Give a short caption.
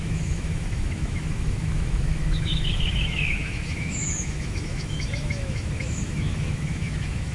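White-tailed eagle calling: series of high yelping notes that fall in pitch, heard several times.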